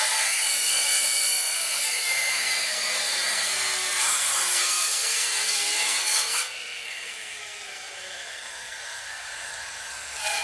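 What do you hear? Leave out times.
Circular saw cutting a bird's-mouth notch into a wooden rafter.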